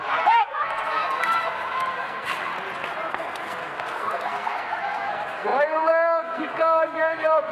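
Rink background noise while skaters race, then from about six seconds in a voice shouting four long, drawn-out cheers in quick succession.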